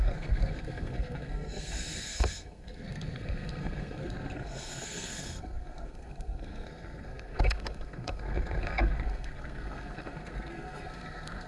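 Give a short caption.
Underwater sound through a GoPro's waterproof housing: a steady muffled rush of water, broken now and then by bursts of a scuba diver's exhaled bubbles.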